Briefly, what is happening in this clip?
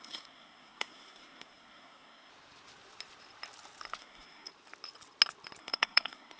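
Red chillies being chopped and crushed on a flat stone: scattered sharp clicks and taps.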